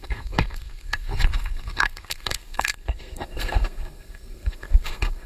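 Irregular sharp clicks and knocks heard underwater, a dozen or so scattered over a few seconds with the loudest in the first three seconds.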